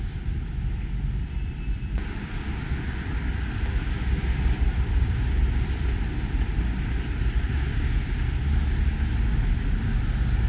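Wind buffeting a handheld action-camera microphone: an uneven low rushing with a steady hiss above it, and a brief click about two seconds in.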